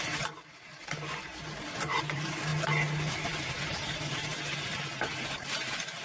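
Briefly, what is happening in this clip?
Sliced bamboo shoots sizzling in a stainless steel frying pan as they are stirred with chopsticks, with a few light clicks of the utensils against the pan; the seasoned liquid is cooking down into the shoots.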